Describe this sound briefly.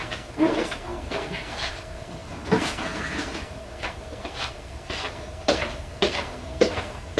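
Kitchen handling noise: a string of short knocks and clicks from a saucepan being moved and set on the stove and cupboard doors being worked, over a steady faint hum.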